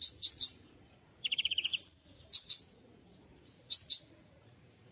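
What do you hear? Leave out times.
Copper-throated sunbird (kolibri ninja) singing.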